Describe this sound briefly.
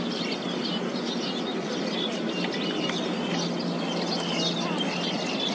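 Outdoor ambience: small birds chirping in short, scattered bursts over a steady background hiss and a low steady hum.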